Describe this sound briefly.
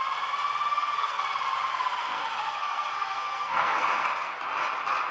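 A motor-driven machine running steadily with a rattle.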